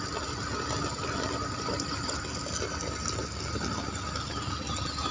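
Mini garden sprinkler shooting a steady jet of water onto the ground, a constant hiss with scattered small ticks. The head is not spinning: the water pressure is too weak to turn it, so it only squirts straight at the durian tree.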